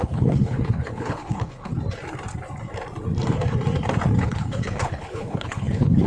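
Motorcycle engine running and revving up and down as it rides over a rough, rocky dirt trail, with scattered knocks and rattles; it is loudest near the end.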